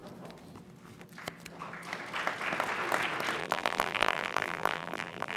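Audience clapping, starting about one and a half seconds in, swelling, then dying away near the end.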